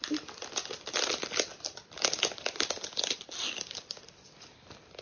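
Crinkly plastic trading-card packaging rustling and crackling as it is handled. Quick, irregular crackles for about four seconds, dying down to faint rustles near the end.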